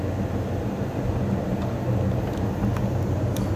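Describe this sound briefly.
Amtrak Coast Starlight passenger train running along the track: a steady rumble of wheels on rail with a low hum.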